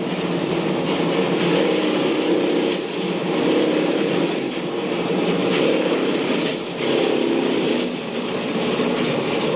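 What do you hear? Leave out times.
An electric-motor, belt-driven chaff cutter running under load, its blades chopping dry straw fed in by hand. A steady mechanical drone with a dense crackle of cutting over it.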